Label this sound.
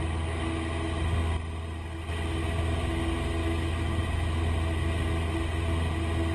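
aircraft engine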